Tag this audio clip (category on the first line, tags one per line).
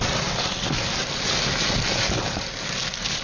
Sound effects > Objects / House appliances
crumble-plastic-bag
plastic-bag
bin-bag